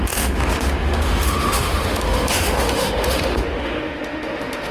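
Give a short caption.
RC 6x6 rock crawler driving slowly over loose stones and rock, its Hobbywing Fusion 1800kv brushless motor and drivetrain giving a faint wavering whine, with scattered clicks and scrapes of tyres and gravel over a steady low rumble.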